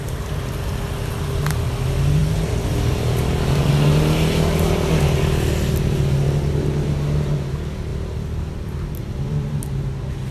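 A motor vehicle's engine running off-screen: a steady low hum that swells louder, with its pitch rising and falling, between about one and a half and six and a half seconds in, then eases back.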